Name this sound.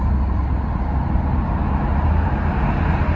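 vehicle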